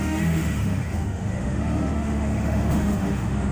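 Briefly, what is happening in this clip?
Auto-rickshaw's single-cylinder engine running as the rickshaw is driven slowly along a street, heard loud and close from inside the open cabin.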